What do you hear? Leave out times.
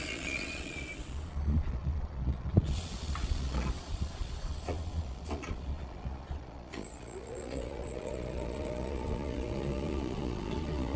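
Merseyrail Class 507 electric train at a station platform giving a high, wavering metallic squeal in two long stretches. Later its traction motors whine, rising in pitch as it pulls away.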